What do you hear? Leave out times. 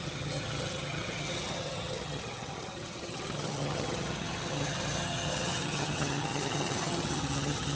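Yamaha SRX 120 children's snowmobile running, its small engine's pitch rising and falling with the throttle.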